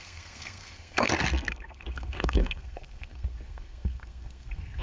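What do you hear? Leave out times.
Sea water surging and splashing over the rocks and around the camera, with several loud bursts of rushing, bubbling water as the camera goes under and comes back out.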